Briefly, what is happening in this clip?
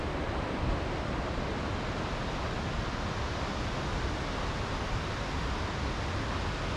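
Bâlea Waterfall: falling water making a steady, even rush with no change throughout.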